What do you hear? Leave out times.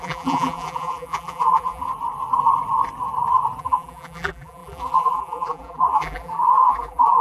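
Road bike descending at speed.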